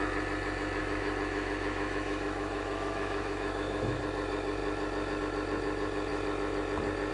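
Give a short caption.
Steady mechanical hum of a running motor, even and unchanging, with one constant tone.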